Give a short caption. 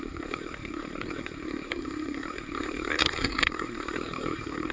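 Honda 400EX quad's air-cooled single-cylinder four-stroke engine running while being ridden, its note rising and falling with the throttle, with rattles and knocks from rough ground.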